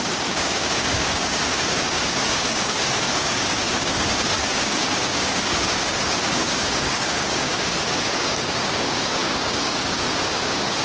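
Steady rush of a waterfall and fast river water, an even hiss that does not let up.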